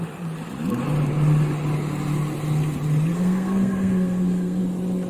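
Yamaha jet ski engine revving unevenly as the watercraft pulls away, then running steadily, stepping up in pitch about three seconds in as it picks up speed.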